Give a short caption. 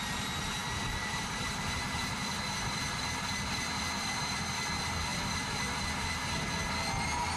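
Cessna Caravan's single turboprop engine spooling up on the ground: a high turbine whine rises in pitch and levels off over a low rumble.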